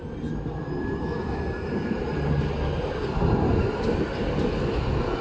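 Coupled Tatra KT4D trams rolling past close by: a low rumble of wheels on track with a thin high whine that rises near the start and then holds, growing louder as the cars go by.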